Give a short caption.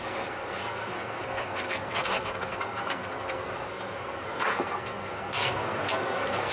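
Pencil scratching in short strokes as the outline of an old wooden rudder blade is traced onto marine plywood.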